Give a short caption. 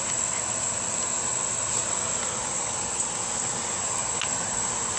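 Small sharp clicks and taps at irregular intervals from a hex key and its screws as the screws are worked out of a TacStar side saddle's plastic shell holder on a Mossberg 500 shotgun. Under the clicks runs a steady, high-pitched insect drone.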